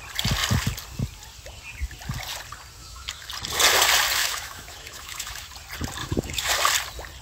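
Shallow muddy water splashing in three bursts, the longest and loudest about halfway through, as a large fish thrashes while being grabbed by hand.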